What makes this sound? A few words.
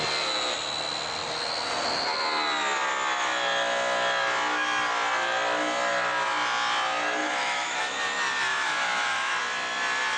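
grinder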